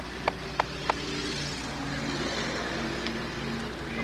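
Hammer tapping on a concrete bridge deck with sharp, quick taps, about three a second, which stop after about a second; the deck is being sounded for hollow, delaminated areas that need removal. A steady rushing noise follows.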